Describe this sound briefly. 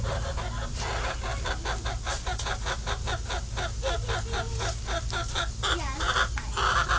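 Chickens clucking.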